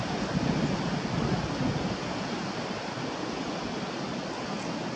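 Steady rushing of running water, a small waterfall or cascade, with no distinct events.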